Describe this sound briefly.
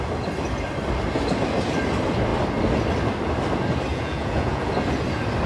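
Freight train cars rolling past, wheels clacking over rail joints with a faint high wheel squeal.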